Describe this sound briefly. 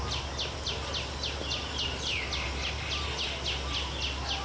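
Forest ambience.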